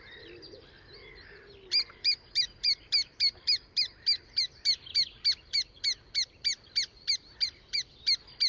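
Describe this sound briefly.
Spring birdsong from several birds.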